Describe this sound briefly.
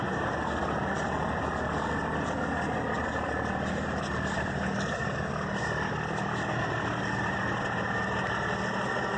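1977 Peterbilt 359's diesel engine idling steadily, running again after years of sitting.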